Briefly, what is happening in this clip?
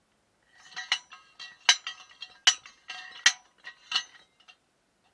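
Homemade sliding hammer, a heavy steel driver of about 5 kg, sliding down and striking as it drives a pepper-support pipe into the ground.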